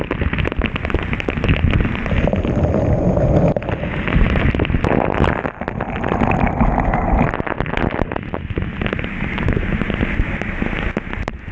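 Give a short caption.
Heavy water spray spattering on rain suits and gear: a continuous rushing hiss full of sharp crackling hits.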